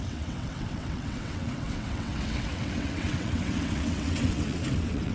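A bus drives by on a wet road: a low engine hum with tyre hiss from the wet surface, growing louder through the middle.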